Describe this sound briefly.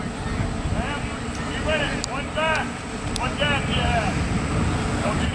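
Coaches and players calling out at a distance in short shouts, over a steady low rumble.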